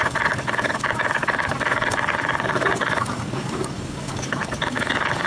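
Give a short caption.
Cleaver rapidly chopping garlic on a thick wooden chopping board, a fast run of knocks.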